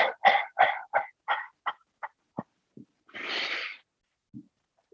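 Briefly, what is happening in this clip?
A man breathing hard through the mouth while shaking his body loosely.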